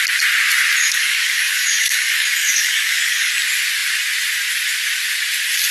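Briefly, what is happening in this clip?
Small dry clicks and rattles of a scrub-jay hopping and pecking at birdseed on gravel over a steady hiss.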